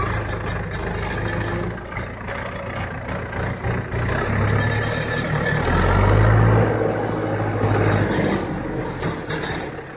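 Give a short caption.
HMT 7511 tractor's diesel engine running as it pulls a loaded grain trailer along a dirt track.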